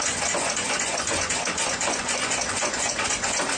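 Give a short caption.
A running timepiece ticking rapidly and evenly, faint and unbroken.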